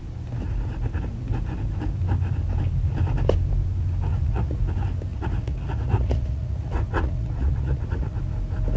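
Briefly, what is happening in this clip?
Fine steel nib of a PenBBS 489 fountain pen writing on paper, making a light scratching that comes and goes with each stroke and an occasional sharp tick. This is the nib's feedback, over a steady low hum.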